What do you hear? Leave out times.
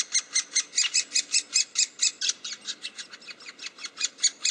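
Great spotted woodpecker nestlings calling from inside the nest hole.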